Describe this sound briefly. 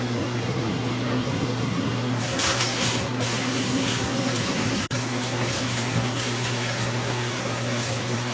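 Stick-welding arc from a 5/32-inch 7018 electrode on a Forney Easy Weld 180 ST DC welder at about 120 amps.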